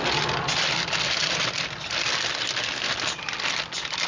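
Plastic packaging bag crinkling and rustling as it is handled and opened, with an uneven crackle throughout.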